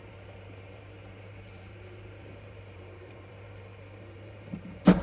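Steady low hum, then about five seconds in a cricket bowling machine fires a ball with a loud thump. A sharper, quieter knock follows just under a second later as the ball reaches the batsman.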